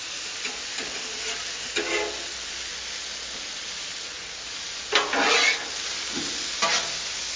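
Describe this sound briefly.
Chicken with frozen peas and carrots frying on a Blackstone flat-top griddle, a steady sizzle.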